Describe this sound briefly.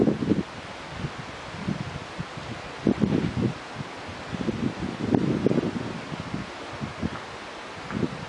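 Outdoor hiss broken by irregular gusts of wind buffeting the microphone.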